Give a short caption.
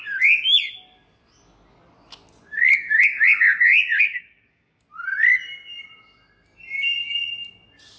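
White-rumped shama (murai batu) singing: varied phrases of quick gliding notes broken by short pauses, with a few sharp clicks.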